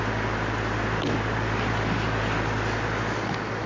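A steady low hum under an even hiss, with a faint click about a second in and another a little past three seconds.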